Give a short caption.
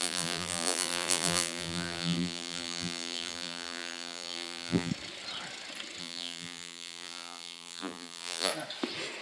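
Bicycle rolling over concrete.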